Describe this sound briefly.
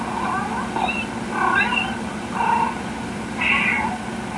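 Cat meows played back through a laptop's speakers.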